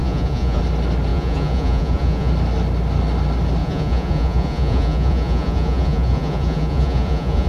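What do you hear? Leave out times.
Steady low background hum that holds an even level throughout, with no distinct events standing out above it.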